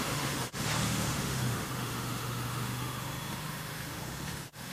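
Car driving past, its engine running with a steady low hum under road noise. The sound cuts out briefly twice, about a second in and near the end.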